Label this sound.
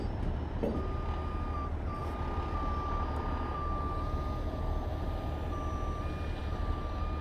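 backup alarm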